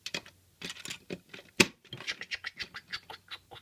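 Plastic Lego Duplo bricks and train wagons clicking and clattering as they are handled and coupled together, with one sharp snap a little under two seconds in followed by a quick run of smaller clicks.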